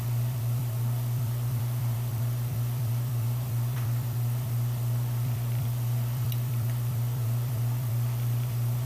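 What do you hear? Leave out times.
A steady low mechanical hum with a slight regular pulse, and a few faint ticks.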